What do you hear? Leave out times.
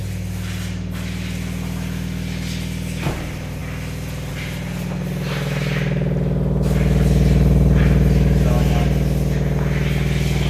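EDGE Street car subwoofer in a carpeted hardboard cat-house box, driven hard with a 20 Hz test tone: a steady deep drone with a stack of even overtones.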